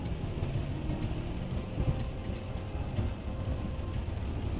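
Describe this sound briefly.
Steady noise of heavy rain hitting a moving car, with wet-road tyre noise and the engine's low hum, heard from inside the cabin.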